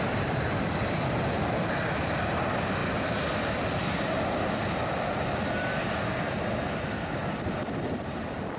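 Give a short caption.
McDonnell Douglas MD-11 trijet freighter's turbofan engines spooling up to takeoff thrust.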